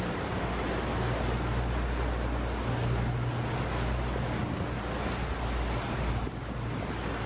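Boat engine running steadily underway, a constant low hum, under the even rush of wind and water passing the moving hull.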